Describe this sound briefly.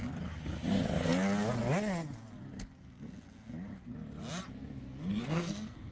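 Dirt bike engines revving up and falling away again and again as they are ridden, with a few sharp knocks in between.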